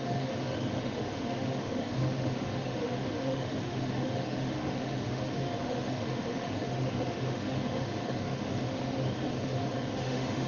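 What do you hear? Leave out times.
A metal spatula clicks several times against an enamel pan while food is stirred in it.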